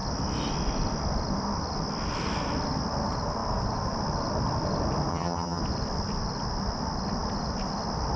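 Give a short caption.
Crickets singing in a steady high-pitched trill over a low background hiss.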